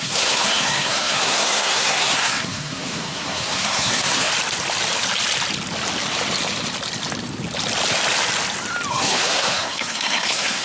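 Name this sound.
waves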